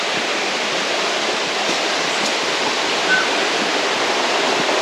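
Steady rush of river water flowing beneath the bridge, with a brief chirp about three seconds in.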